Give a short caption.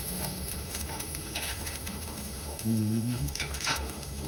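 Metal tongs clicking and tapping against the metal kebab skewers and the steel grate of a small charcoal grill as the skewers are turned, a handful of separate clicks over a faint crackle from the cooking.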